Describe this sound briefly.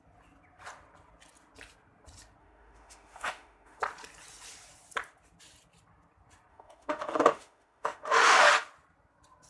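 Scraping and rustling of fallen leaves and small fruits being pushed across a concrete floor into a long-handled dustpan, in irregular bursts.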